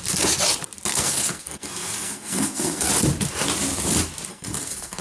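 A machete blade cutting through the plastic wrap and tape of a cardboard box, in irregular scraping strokes, with the wrap and cardboard crinkling as the box is opened.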